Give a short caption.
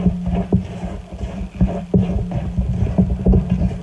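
White plastic spatula stirring and scraping a grainy sugar, melted butter and oil mixture around a stainless steel bowl, with irregular dull knocks against the bowl. The sugar is being mixed in until it dissolves.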